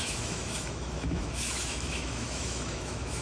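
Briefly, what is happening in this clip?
Polymer banknotes rustling and crinkling as a small child handles them, with scattered light clicks and a few sharper knocks from a woven plastic basket and its lid.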